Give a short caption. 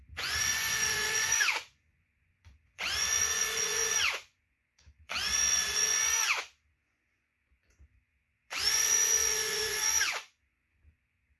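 Cordless drill with a self-centering bit drilling pilot holes for hinge screws.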